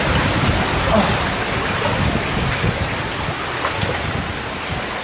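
Steady rush of flowing water, with low, irregular buffeting of wind on the microphone. The rush grows gradually fainter.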